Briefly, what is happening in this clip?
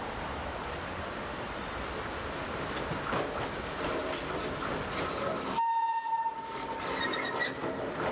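A preserved railway vehicle running on the track.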